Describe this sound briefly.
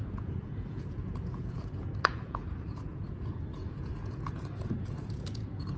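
Handling of a silicone pop-it coin purse: a few sharp clicks and taps.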